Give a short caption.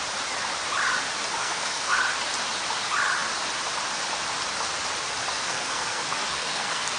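Steady rain falling, an even hiss. A few short, high chirps stand out over it.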